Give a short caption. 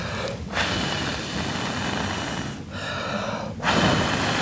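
A person blowing hard on campfire coals: two long rushes of breath.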